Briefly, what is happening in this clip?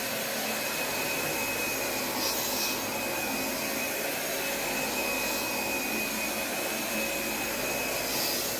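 Hoover SmartWash Pet carpet cleaner running steadily, a constant rush of suction with a steady high whine from its motor.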